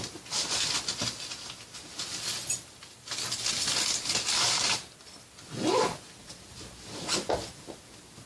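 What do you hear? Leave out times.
A bag zipper being pulled and the contents rummaged through in several rustling bursts.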